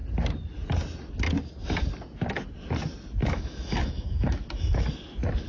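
Footsteps walking on wooden boardwalk planks, about two steps a second.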